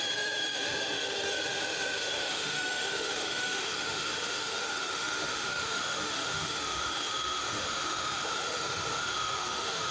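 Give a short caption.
Mini CNC wood turning lathe cutting a wooden makeup brush handle: a steady machine whine with the hiss of wood being cut.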